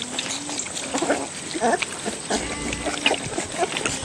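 A litter of puppies lapping and slurping milk from shallow metal pans: a busy, irregular patter of small wet clicks and splashes.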